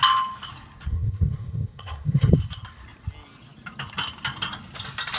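Metal clanking and rattling of a horse-drawn forecart and its harness as a team of Percheron draft horses pulls it, with a few low thuds in the middle.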